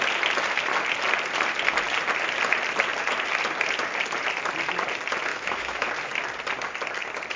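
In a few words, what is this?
audience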